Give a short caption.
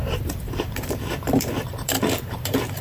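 Crunchy French toast cereal being chewed with the mouth closed.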